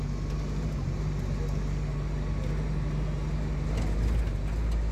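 Motor vehicle engine running with a steady low drone, over road traffic noise.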